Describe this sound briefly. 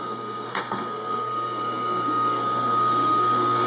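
Omega J8006 masticating juicer's motor running with a steady high whine and low hum as its auger crushes spinach and pushes out the pulp.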